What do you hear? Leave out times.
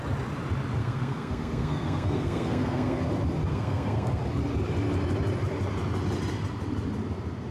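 Tram passing close by.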